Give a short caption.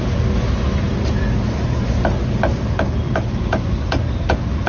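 Steel meat cleaver chopping through cooked pork onto a thick wooden chopping block.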